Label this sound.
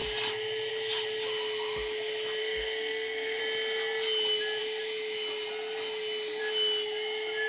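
vacuum cleaner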